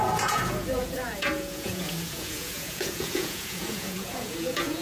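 A metal ladle stirring chopped onions and green chillies in a large aluminium cooking pot. It scrapes through the onions and knocks sharply against the pot a few times, over the sizzle of the onions frying in oil.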